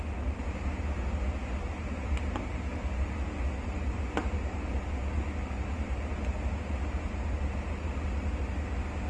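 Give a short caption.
A pot of sinigang broth boiling on a gas burner: a steady low rumble and hiss, with a few light clicks of a metal ladle against the pot.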